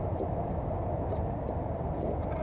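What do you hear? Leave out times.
A steady low background rumble, with a few faint short clicks and rustles as a landed largemouth bass and weed are handled by hand.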